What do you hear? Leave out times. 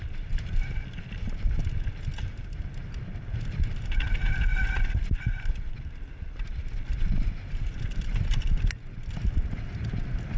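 Mountain bike descending a dry dirt and gravel trail, heard from a rider-mounted camera: a continuous low rumble of tyres over the ground, with frequent sharp knocks and rattles from the bike over bumps and rocks.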